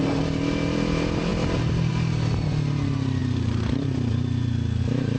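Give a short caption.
Kawasaki Ninja 250 motorcycle engine running on the move.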